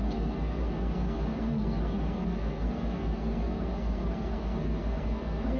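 Steady low hum and hiss of room noise, with no distinct event standing out.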